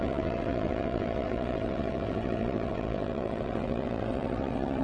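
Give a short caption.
Aveling-Barford tandem road roller's diesel engine running steadily at an even speed, with a steady high note over the engine sound.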